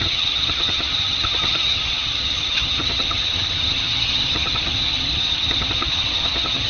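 Insects droning steadily in a constant high-pitched chorus, with faint small chirps and a low rumble underneath.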